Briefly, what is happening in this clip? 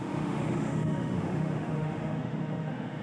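Motorcycle running steadily at riding speed, its engine drone mixed with road noise from the wet tarmac.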